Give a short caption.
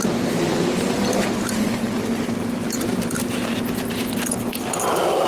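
Flames burning off freshly poured molten aluminium in a sand casting box, hissing with scattered sharp crackles and pops.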